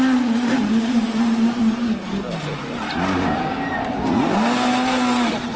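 Fiat Grande Punto Abarth rally car's engine at high revs. The revs fall about two seconds in as it brakes into a tight bend, climb again as it accelerates out, and dip and rise once more near the end.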